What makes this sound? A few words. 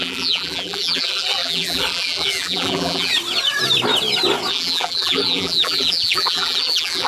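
chicken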